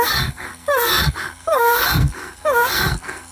Sound effects > Human sounds and actions
Using a new toy with my vibrator
Trying out a new "monster" dildo I got, 5/5 stars! Sorry about the vibrator noise.